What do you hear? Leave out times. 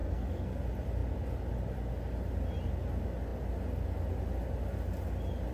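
A swarm of flies buzzing steadily.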